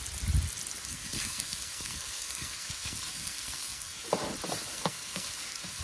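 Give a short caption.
Eggs sizzling and crackling in a frying pan.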